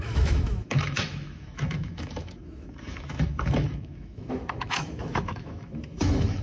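A glass shop door pushed open with a short squeak, then a run of clicks and knocks from handling a plastic shopping basket and a coin-operated locker. A loud thunk about six seconds in as the locker door is shut.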